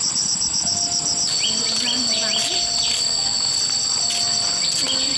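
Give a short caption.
Insects trilling in steady high-pitched tones, one of them pulsing rapidly for a while.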